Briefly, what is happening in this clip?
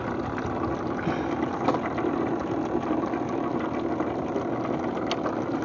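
A caught catfish splashing and knocking in water in the bottom of a small wooden boat, over a steady motor hum.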